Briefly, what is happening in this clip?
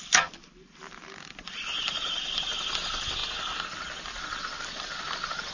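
Spinning fishing reel.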